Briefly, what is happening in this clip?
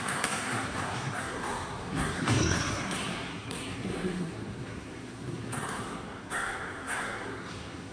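Table tennis rallies: the ball clicks back and forth off the rackets and the table in quick, sharp hits.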